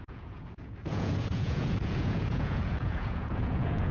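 Explosion: after a quieter noise with a few clicks, a sudden loud blast about half a second in that goes on as a continuous heavy rumble.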